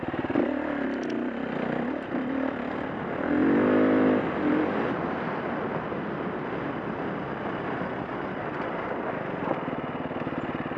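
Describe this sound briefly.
2011 KTM 350 dirt bike's single-cylinder four-stroke engine running hard on a trail, over a steady rush of noise. The revs rise and fall through several louder bursts of throttle.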